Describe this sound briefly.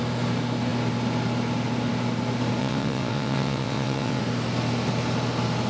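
Steady engine drone of a small aircraft in flight, heard from inside the cabin, with a constant low hum.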